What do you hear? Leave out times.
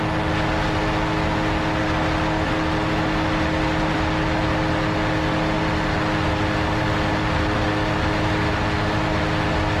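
Airtime Cygnet ultralight trike's pusher engine and propeller pulling hard on takeoff and climb-out.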